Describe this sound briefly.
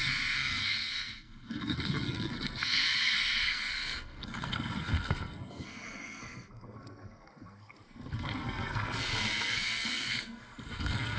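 Scuba regulator breathing heard underwater.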